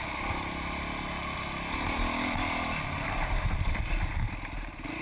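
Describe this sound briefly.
Dirt bike engine running hard and revving up and down as it is ridden on an off-road trail. Repeated short thumps and clatter are heard as the bike bounces over bumps.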